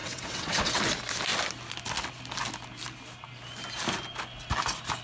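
Plastic wrapping on a boxed item crinkling and crackling as it is handled, in irregular rustles with one sharp crackle about one and a half seconds in.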